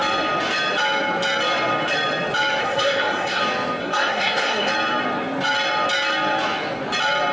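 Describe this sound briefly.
Church-tower bells pealing: many bells struck in quick, irregular succession, each stroke ringing on into the next. This is a festive peal welcoming the procession as it stands before the church.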